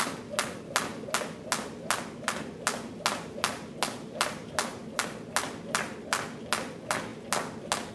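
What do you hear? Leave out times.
Skipping with a jump rope on a hard gym floor.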